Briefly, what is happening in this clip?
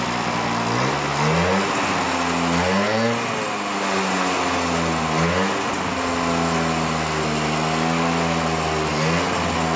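Yamaha Passola SA50 scooter's small two-stroke engine running, its revs rising and falling again and again as the throttle is blipped. It won't idle, which the owner puts down to dirt still in one of the carburettor jets.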